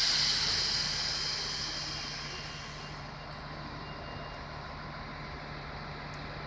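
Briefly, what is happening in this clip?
Compressed air venting from a stopped passenger train.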